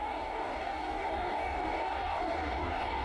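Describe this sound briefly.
EP1M electric locomotive sounding its horn as it approaches.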